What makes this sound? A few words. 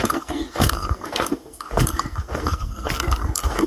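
footsteps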